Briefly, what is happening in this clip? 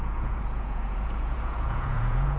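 Car engine and road noise heard from inside the moving car.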